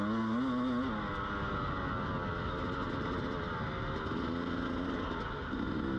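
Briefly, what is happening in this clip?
KTM 300 two-stroke dirt bike engine under hard throttle. Its pitch climbs and drops again over and over as the rider accelerates, shifts and backs off.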